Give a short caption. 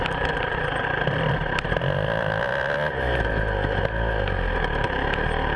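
Beta 300RR two-stroke enduro motorcycle engine running close up, its pitch rising and falling again and again as the throttle is opened and closed while the bike is ridden.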